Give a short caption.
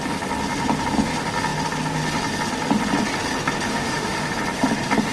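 Small electric motor of a rotating display turntable humming steadily, with a few faint scattered clicks.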